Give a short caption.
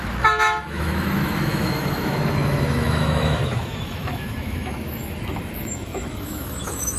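Mack LR garbage truck engine running while its Labrie automated side-loader arm lifts and dumps a trash cart, with knocks and clanks from the arm and cart.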